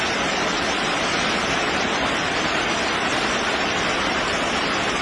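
Rainwater runoff pouring over the stone walls of many stepped farm terraces at once, a loud, steady rushing of falling water.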